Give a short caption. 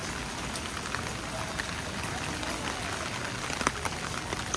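Steady rain falling.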